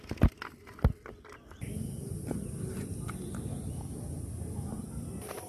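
Three sharp knocks about half a second apart as the homemade fishing-line spool with plastic flanges is handled, then a steady high hiss with soft low rustling.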